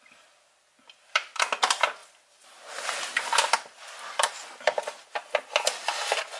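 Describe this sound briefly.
Flexible plastic gear-oil pouch being squeezed and crinkled by hand while it feeds gear oil into the front differential fill hole. After a few scattered clicks, there is dense, irregular crackling.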